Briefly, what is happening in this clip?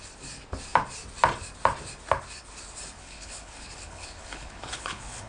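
Rolling pin working mathri dough on a rolling board (chakla): a low rubbing with a series of sharp knocks as the pin and board clack.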